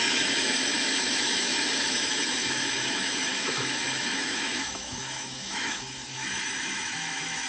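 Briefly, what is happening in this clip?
Compressed air from a blow gun on a shop air hose, blowing steadily over a chainsaw's engine as a loud hiss.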